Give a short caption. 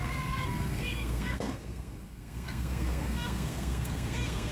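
Boat engine running with a steady low drone beneath many people's voices shouting and chattering across the water.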